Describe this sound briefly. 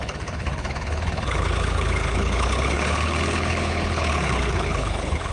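Tractor diesel engine running, its level swelling and easing as the load changes.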